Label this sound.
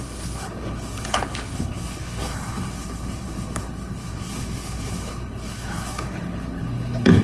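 electric motor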